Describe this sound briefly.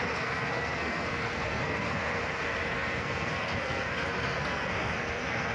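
Tracked mobile crusher running and crushing demolition rubble fed by an excavator. It makes a continuous din with a steady hum running through it, broken by a few sharp knocks.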